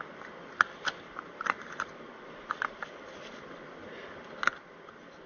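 Light plastic clicks and taps, irregular and scattered, as a blue plastic cover is handled and fitted back onto the spring cassette of a Honda S2000 seat belt retractor.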